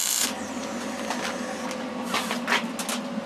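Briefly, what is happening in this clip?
Wire-feed welder's arc running in one long continuous weld on steel.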